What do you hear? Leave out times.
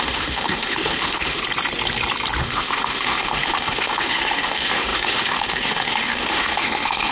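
Hose water running down a small homemade cleanup sluice lined with bristle matting.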